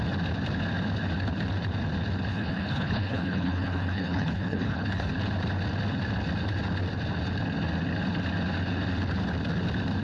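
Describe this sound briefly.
Outlaw dirt kart's small engine running hard at racing speed, heard loud and steady from on board, with other karts' engines close by.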